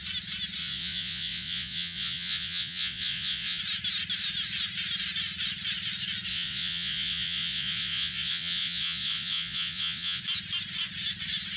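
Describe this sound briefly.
A dense chorus of frogs calling from flooded rice fields, a continuous high trilling mass.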